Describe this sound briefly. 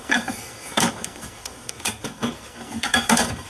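Bathroom sink pop-up drain linkage being worked up and down: the pivot rod rocks in the metal clevis strap and the stopper rises and drops.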